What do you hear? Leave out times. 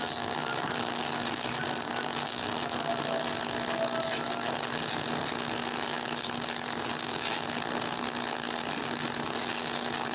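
MIG welder arc crackling and sputtering steadily as a bead is laid on a truck's Eaton rear axle housing, fixing a steel reinforcement plate to it. A steady low hum runs underneath.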